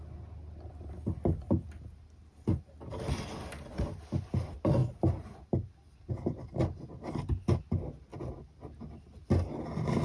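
Irregular soft taps, rustles and scrapes of a stiff strip being jiggled in front of a cat as the cat paws at it, with a sharper tap near the end.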